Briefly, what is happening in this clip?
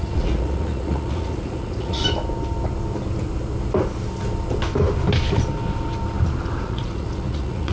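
Steady room hum with scattered light knocks, taps and rustles of kittens playing on the floor and a person handling things close to the microphone.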